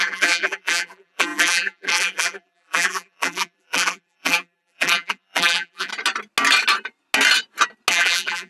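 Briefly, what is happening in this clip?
Small hand hammer striking a thin iron sheet laid over a steel bar, forming it into a pipe.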